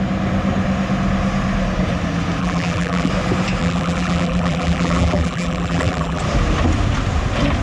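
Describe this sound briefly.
Engine of earth-moving machinery running steadily.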